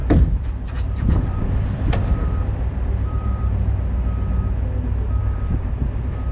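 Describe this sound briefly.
Heavy vehicle engines running with a low rumble and a couple of sharp clunks.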